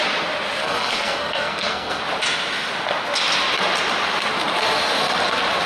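Ice hockey play on the rink: skates scraping across the ice, with several sharp clacks of sticks and puck, over a steady hiss of rink noise.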